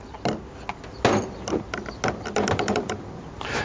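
Irregular plastic clicks and knocks as a hand blender is pulled out of a plastic filter jug, its blending shaft unclipped from the motor body and the parts set down on a table. One louder knock comes a little over a second in, and a quick run of clicks near three seconds.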